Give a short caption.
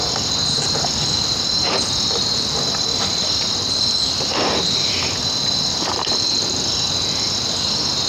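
A few faint clicks and taps of plastic parts being fitted back onto a gas leaf blower's carburetor and air-filter housing.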